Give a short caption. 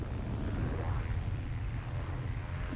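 Wind rushing over the camera's microphone in the airflow of a tandem paraglider in flight: a steady low rumble that rises and falls slightly.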